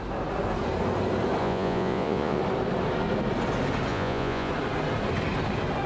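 Open-sided safari truck rattling and clattering as it jolts over rough, bumpy road, a dense steady clatter that grows louder about half a second in.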